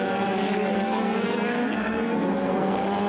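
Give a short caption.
Several Moto2 race bikes, with Triumph 765 cc three-cylinder engines, running hard on the circuit. Their engine notes climb through the gears and fall away as they pass, many of them overlapping at once.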